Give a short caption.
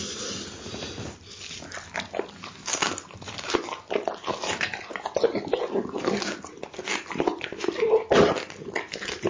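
Pit bull biting, tearing and chewing raw meat right at the microphone, with dense, irregular wet smacks and bites.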